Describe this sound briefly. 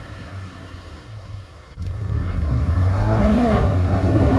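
KTM 250 Duke single-cylinder motorcycle engine under acceleration.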